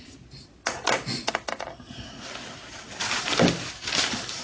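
Handling noise close to the recording device: a quick run of clicks and knocks about a second in, then rustling with a sharp knock about three and a half seconds in.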